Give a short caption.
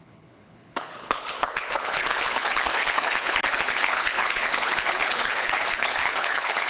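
Audience applauding.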